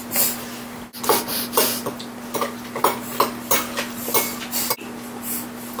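A baby making short sniffing snorts through his nose, repeated irregularly about twice a second, over a steady low hum.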